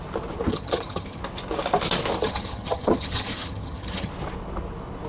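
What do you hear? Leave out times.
Cardboard trading-card hobby box and cards being handled on a table: a few sharp taps and knocks.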